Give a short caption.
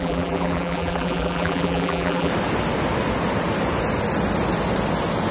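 Shallow, rocky mountain river rushing and splashing over boulders and a low stone weir: a steady, unbroken rush of water.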